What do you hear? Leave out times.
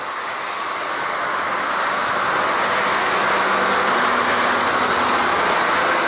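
Airbus A330-200's twin jet engines at takeoff thrust.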